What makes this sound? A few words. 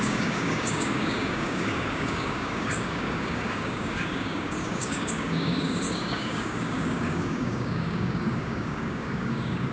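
birds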